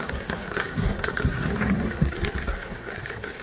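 Hot milk poured in a thin stream from a jug into a mug of frothy whipped coffee: a steady trickling splash of liquid into liquid.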